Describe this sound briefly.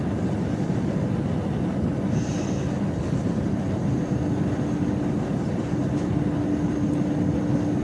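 Steady rumble inside an Intercités passenger train.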